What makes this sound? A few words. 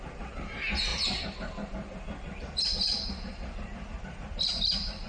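bird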